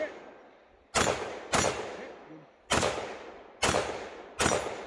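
Semi-automatic pistol fired five times. The first two shots come about half a second apart, the rest just under a second apart. Each report trails off over about a second.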